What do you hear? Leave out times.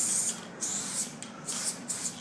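Aerosol spray paint can spraying in many short bursts and longer strokes with brief pauses between.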